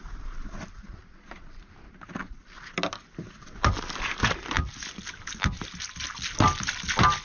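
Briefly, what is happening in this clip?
Liquid sloshing and splashing in quick, irregular wet strokes.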